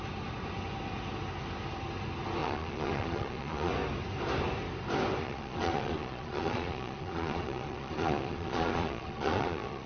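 Scrap copper wire granulator running with a steady mechanical hum, its rotor chopping insulated cable fed into the hopper. From about two seconds in, irregular crunching bursts come roughly one to two a second as the wire is cut.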